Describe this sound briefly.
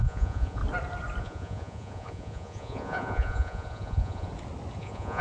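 Canada geese honking on a pond, about five separate honks.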